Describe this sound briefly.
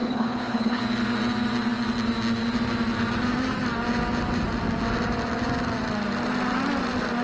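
MJX Bugs 2 quadcopter's brushless motors and propellers buzzing loudly, heard from the camera mounted on the drone, a steady drone whose pitch wavers slightly with throttle.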